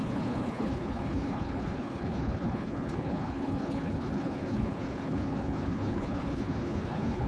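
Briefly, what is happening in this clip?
Fire engine's diesel engine running steadily at raised revs to drive its water pump, a constant mechanical drone with a steady hum.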